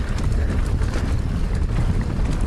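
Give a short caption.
Mountain bike descending fast over rough ground: wind buffeting the action camera's microphone, with the rattle and knocks of the tyres and bike on rocks and roots.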